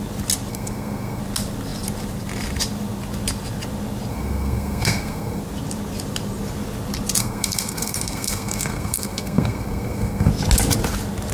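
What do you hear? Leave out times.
Victorinox Explorer Swiss Army knife being handled.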